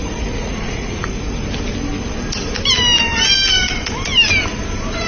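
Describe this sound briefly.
Kitten mewing while being held.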